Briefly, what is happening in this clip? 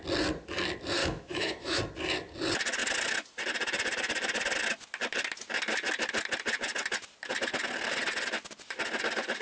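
Hand file rasping across the rusty steel head of an old Finnish smith's hammer held in a vise, filing off rust and pitting.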